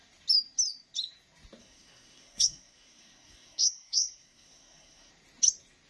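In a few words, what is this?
sunbird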